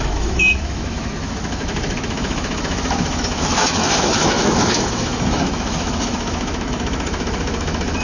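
Diesel engines of a Farmtrac tractor and a Hyundai crawler excavator running steadily, with a short knock about half a second in. About halfway through, a bucketful of soil drops from the excavator bucket into the steel tractor trolley with a rush of noise lasting about a second and a half.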